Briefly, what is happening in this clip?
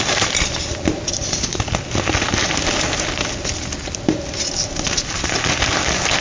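Hands crushing and crumbling dyed chalk blocks into powder: a dry, crackling crunch that keeps going.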